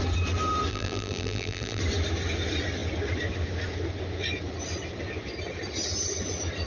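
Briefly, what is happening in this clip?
Amtrak passenger train passing close by: the diesel locomotive's low rumble first.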